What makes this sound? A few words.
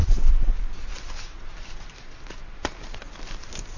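zipper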